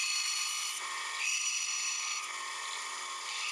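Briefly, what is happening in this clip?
Band saw cutting small wooden crankbait blanks: the blade running through wood, fairly quiet and changing in tone from cut to cut.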